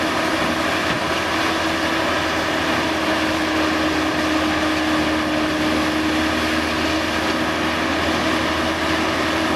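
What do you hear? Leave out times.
Engine of a heavy machine running steadily.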